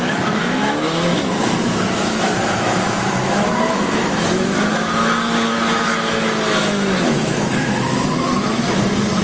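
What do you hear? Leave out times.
Drift cars' engines revving hard, the pitch sweeping up and down again and again as the cars slide through the course, with tyres squealing under wheelspin.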